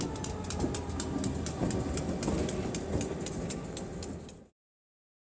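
Diesel locomotive rolling close by, its wheels making a run of sharp clicks on the rails over a low engine rumble. The sound cuts off abruptly about four and a half seconds in.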